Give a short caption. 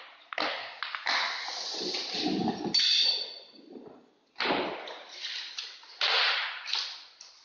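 Handling of a plastic-film banner and the aluminium rail of a retractable banner stand: a run of sharp clicks and crackling rustle of the banner sheet.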